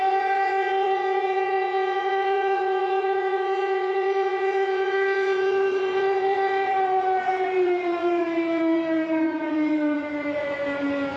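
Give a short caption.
PTR civil-defence alert siren, modernised by Demay, sounding the French monthly test signal.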